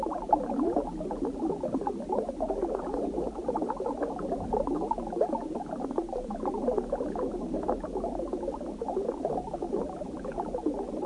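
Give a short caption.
Steady underwater bubbling: a dense stream of small bubbles popping and gurgling, with a faint low rumble beneath.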